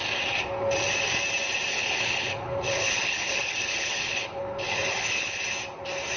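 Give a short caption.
Turning chisel scraping the spinning wooden stool blank on a wood lathe, cutting in repeated passes.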